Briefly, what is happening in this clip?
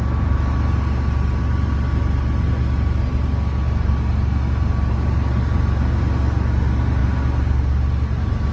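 Heavy truck engine running steadily: a deep, constant drone with a thin steady whine above it.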